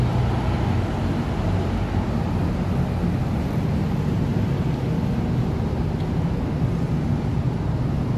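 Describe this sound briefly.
Steady road traffic: car and bus engines running close by, a continuous low rumble.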